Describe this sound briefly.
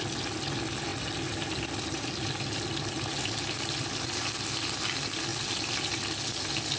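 Eggplant slices sizzling steadily in hot oil in a nonstick frying pan, over a faint steady hum.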